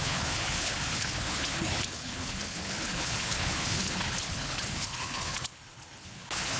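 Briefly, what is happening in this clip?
Heavy rain falling steadily on forest leaves and stone, with scattered ticks of single drops.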